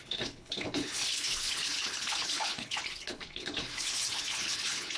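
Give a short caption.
Bathroom sink faucet running, a steady splash of water into the basin.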